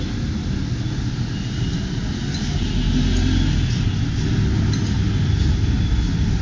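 Steady low rumble of road traffic, with a short high-pitched tone near the end.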